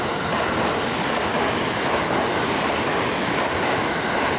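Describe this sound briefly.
Freight train coming through, led by an electric locomotive with a long string of container wagons.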